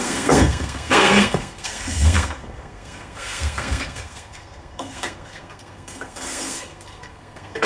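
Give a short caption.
Cardboard scraping and rustling with several knocks and a low thump as a 3D printer's control box with its touchscreen is lifted out of its shipping carton.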